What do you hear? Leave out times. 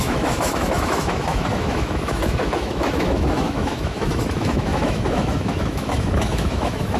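Passenger train running along the track: a steady rumble with the clickety-clack of wheels over rail joints, swelling and easing in loudness.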